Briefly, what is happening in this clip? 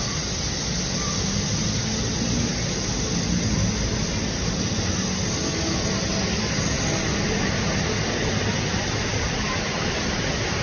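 Steady rushing noise of an RC tugboat's brushed electric motor and propeller running as it cruises, mixed with the wash of river water.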